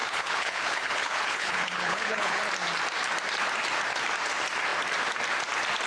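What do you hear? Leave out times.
Audience applauding steadily, the clapping holding at an even level without letting up.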